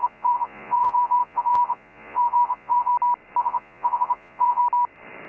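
Morse code (CW) signal on the 17-metre amateur band, heard through a FlexRadio Flex-5000 receiver: a steady mid-pitched tone keyed on and off in dots and dashes over receiver hiss. The keying stops shortly before the end, leaving a rise of band noise.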